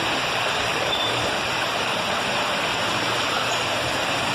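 Shallow creek running over stones, a steady even rush of water.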